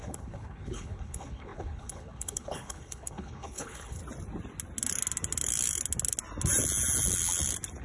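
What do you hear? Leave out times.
Wind buffeting the phone microphone over open water, a steady low rumble.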